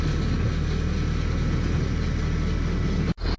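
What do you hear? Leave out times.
Massey Ferguson 254S tractor's diesel engine running steadily under load, pulling a Welger WSA 350 baler through the hay.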